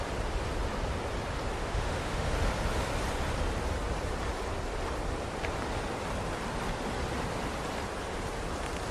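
Ocean surf washing in over and around coastal rocks: a steady rush of breaking water that swells a little about two seconds in.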